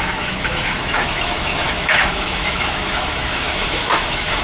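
Steady hiss of a gas stove burner and simmering pots, with two sharp metal clinks of cookware about two seconds apart, the second as a hand takes hold of the aluminium pot's lid.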